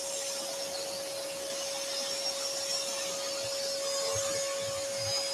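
Axminster Trade AT406SS scroll saw running with a steady hum as its modified geometry blade cuts through a wooden panel along a tree-shaped outline.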